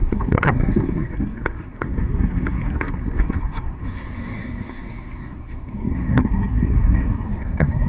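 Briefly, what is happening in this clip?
Scuba breathing heard underwater through a camera housing.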